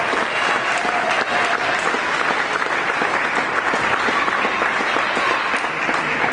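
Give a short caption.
Audience applauding steadily after a children's performance.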